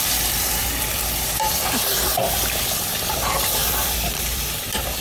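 Water being poured into a hot pot of curry, sizzling as it hits the masala, while a large metal spoon stirs, knocking sharply against the pot about one and a half seconds in, again soon after, and once near the end.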